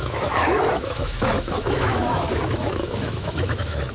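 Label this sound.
lion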